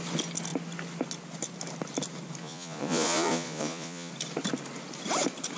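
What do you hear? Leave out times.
Three short rasping bursts of nylon fabric being pulled and zipped, with scattered small clicks in between: a carp weigh sling being handled during weighing.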